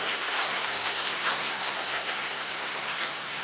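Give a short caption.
Hail shower: small hailstones pattering down on paving stones and grass, a dense steady patter of many small impacts that eases slightly.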